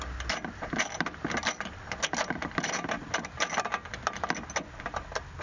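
Irregular metallic clicks and rattles, several a second, from a hand-turned socket driver and its bolt as the bolt is unscrewed.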